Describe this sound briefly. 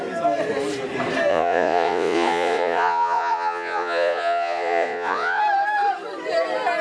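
Several women's voices overlapping at a wake, talking and crying out in grief, with long drawn-out, sliding wails among the chatter.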